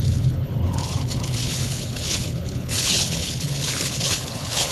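Car running with a steady low engine drone, overlaid by irregular rustling and crackling noise surges on the microphone.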